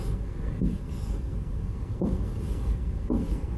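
A stylus writing on the glass of an interactive touchscreen whiteboard: four sharp taps as the pen touches down, roughly a second apart, with faint scratchy strokes between them.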